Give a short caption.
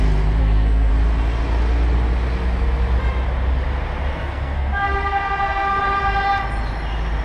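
Road traffic heard from a moving bicycle, with a heavy low rumble of wind on the microphone.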